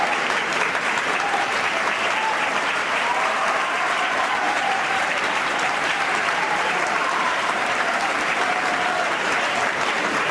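Audience applauding steadily in a concert hall.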